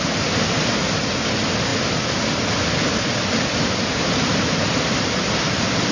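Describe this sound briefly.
Waterfall: whitewater pouring over a rock ledge and churning in the pool below, a loud, steady rush of water.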